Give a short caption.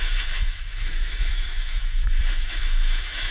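Wind buffeting an action camera's microphone in a low rumble, over the steady hiss of edges sliding and carving over packed snow, swelling and easing with the turns.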